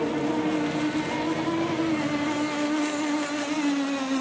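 Motorboat engine running steadily under way. Its pitch sinks slowly from about two seconds in.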